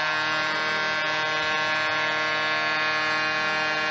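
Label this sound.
goal horn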